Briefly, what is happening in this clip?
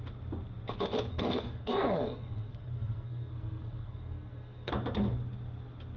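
A handheld air tool running in short bursts as it spins out valve-body bolts.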